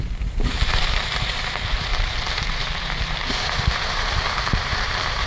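Cut Malabar spinach stems, leaves and potato pieces tipped into hot oil in a karahi, sizzling suddenly from about a second in and frying steadily, with a few sharp knocks.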